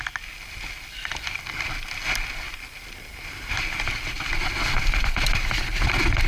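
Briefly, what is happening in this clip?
Mountain bike rattling and knocking over rough, snow-covered ground.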